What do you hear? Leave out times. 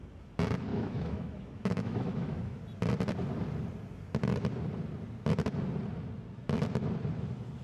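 Daytime fireworks display.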